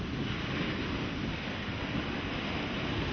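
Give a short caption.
Heavy surf breaking and washing up a sandy beach, a continuous rushing that swells and eases with the waves.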